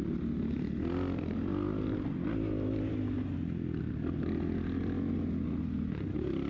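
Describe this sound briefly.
Kayo dirt bike's engine running while riding on a rough dirt trail, heard up close from the handlebars, its revs rising and falling again and again.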